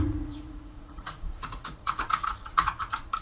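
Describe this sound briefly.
Typing on a computer keyboard: a single keystroke.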